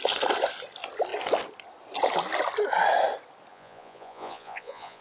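Water splashing and sloshing at the side of a float tube as a hooked bass is played in and landed, with a few sharp knocks from handling. It dies down about three and a half seconds in.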